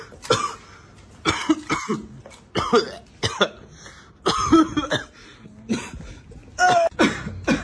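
A man coughing over and over, short coughs in quick clusters about every second, some ending in a brief voiced rasp.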